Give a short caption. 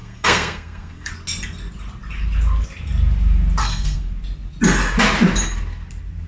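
Scattered clinks and knocks of glass bottles and bottling equipment being handled during cleaning and sanitising.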